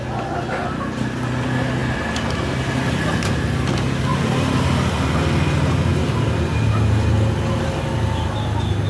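A motor running with a steady low hum that slowly grows louder, with a few light clicks, the sharpest about three and a half seconds in.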